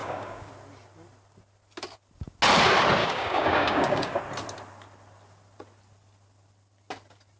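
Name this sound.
shotgun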